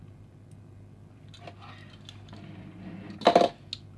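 A small plastic and diecast pullback toy car being handled and flipped over onto a mat, with light rustling and then a short sharp clatter about three and a half seconds in, followed by a small click.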